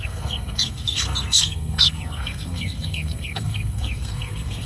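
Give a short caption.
Pekin ducklings peeping.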